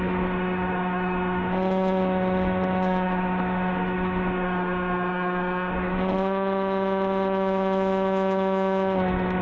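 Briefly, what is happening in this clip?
Brushless electric motor and propeller of a Wing Wing Z84 flying wing (Turnigy 2826-2200kv) buzzing steadily at cruise throttle, stepping slightly up or down in pitch a few times with throttle changes.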